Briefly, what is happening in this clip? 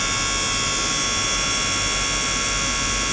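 Submerged ultrasonic transducer box running in a water tank with water pouring onto it from a hose: a steady electrical hum with many steady high-pitched tones over an even wash of noise.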